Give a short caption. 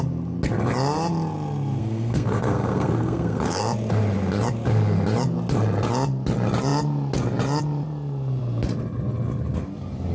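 Tuned car engines revving hard.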